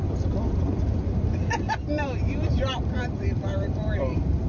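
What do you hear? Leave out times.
Steady low rumble of road and engine noise inside a car's cabin while it is being driven.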